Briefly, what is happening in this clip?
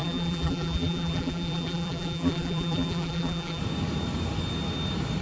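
Steady cabin noise of a Cessna Citation XLS business jet in the climb: a dense low rumble of airflow and its rear-mounted Pratt & Whitney Canada PW545 turbofans, with a thin high whine held steady above it.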